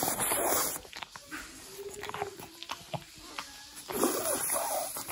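French Bulldog snuffling and licking close up: two breathy, hissing stretches, one at the start and one past the middle, with scattered wet mouth clicks between.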